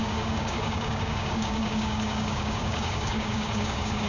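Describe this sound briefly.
Route bus engine running with a steady low hum, heard from inside the passenger cabin.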